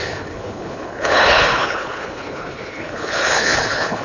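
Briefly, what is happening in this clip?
A person breathing close to the microphone.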